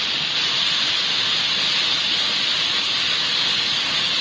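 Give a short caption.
Stream rushing over boulders in white-water rapids: a steady, unbroken rush of water.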